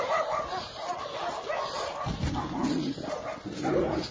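A dog yelping and whining in a quick run of short cries, joined about halfway through by a low rumble.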